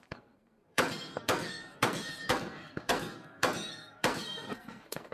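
A string of about eight pistol shots, roughly two a second, starting about a second in. Each shot is sharp, with a short metallic clang ringing after it.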